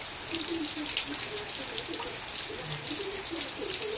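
Steady rain falling on a brick-paved courtyard and leafy plants: a continuous hiss with many close drops pattering.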